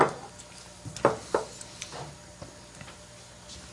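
Tasting glasses knocking on a bar top: a sharp knock right at the start, then two more close together about a second later and a fainter one after.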